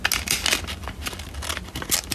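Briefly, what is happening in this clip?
Folded sheet of origami kami paper rustling and crackling in the fingers as flaps are slid and pressed together: a quick run of sharp paper crinkles.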